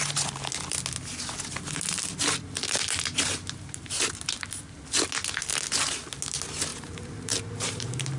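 Thick, dense clay slime being stretched and kneaded by hand, giving a run of sharp sticky clicks and pops as it pulls apart and is pressed together, busiest about one and a half to three seconds in.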